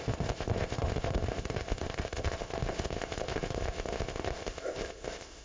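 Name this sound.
tapping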